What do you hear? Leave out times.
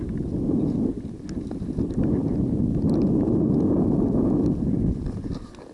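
Footsteps on leaf litter and rumbling rub and handling noise on a head-mounted camera's microphone as the wearer moves.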